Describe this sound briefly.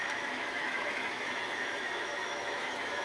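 Model railroad freight cars rolling along the track: a steady, even rattle and hum of small metal wheels on the rails.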